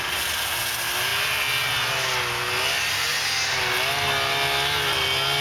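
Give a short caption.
Snowmobile engines revving up and down as the sleds circle, the pitch rising and falling again and again.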